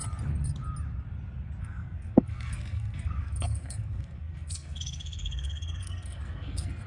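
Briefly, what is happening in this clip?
Birds calling and chirping over a low steady rumble.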